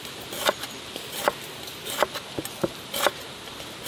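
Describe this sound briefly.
Large knife slicing pickled gherkins on a wooden cutting board.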